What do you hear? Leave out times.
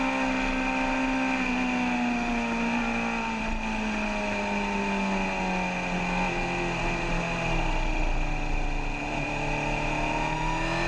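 Suzuki sport motorcycle engine running at high revs at motorway speed, with heavy wind rush on the microphone.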